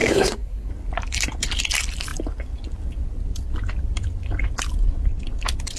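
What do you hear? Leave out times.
Eggshells crackling and crunching as boiled eggs are cracked and peeled by hand, close to the microphone, with a few louder knocks now and then.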